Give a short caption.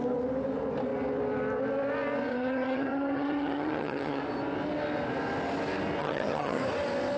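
A pack of dwarf race cars with small motorcycle engines racing on a dirt oval. Several engines sound at once, each rising and falling in pitch as the cars accelerate out of the turns and lift off going in.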